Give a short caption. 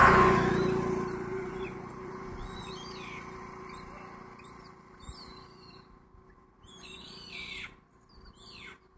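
A vehicle passes on the road.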